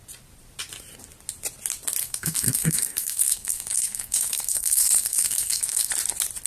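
Foil wrapper of a Magic: The Gathering set booster pack crinkling and crackling as it is handled and torn open, starting about a second in and going on densely from there, with a couple of soft thuds of handling along the way.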